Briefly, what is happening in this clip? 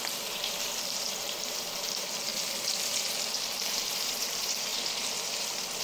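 Floured, curried baigan (eggplant) frying in a pan: a steady sizzle with scattered light crackles as the curry cooks down and the baigan crisps.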